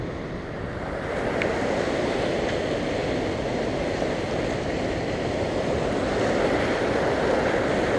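Ocean surf washing and breaking over shoreline rocks, a steady rushing that grows louder toward the end.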